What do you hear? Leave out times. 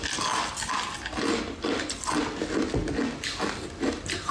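Eating sounds: biting and chewing pieces of a glittery purple jelly, with many sharp, irregular mouth clicks.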